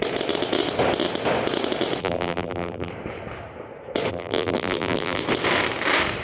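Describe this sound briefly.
Aerial fireworks going off overhead.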